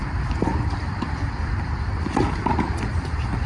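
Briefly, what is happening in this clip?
Two tennis serves.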